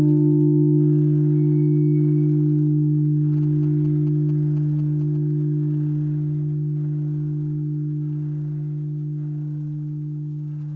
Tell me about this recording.
Tourouvre au Perche (Orne), Église St-Aubin, Volée cloche 1